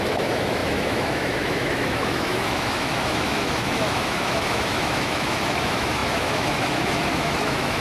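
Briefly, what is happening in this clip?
Floodwater rushing over a road in a fast, churning torrent.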